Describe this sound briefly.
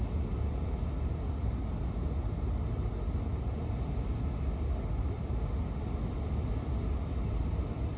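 Nishi-Kyushu Shinkansen N700S train running at speed, heard from inside the passenger cabin.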